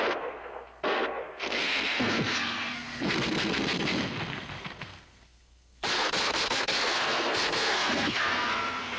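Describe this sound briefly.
Battle gunfire.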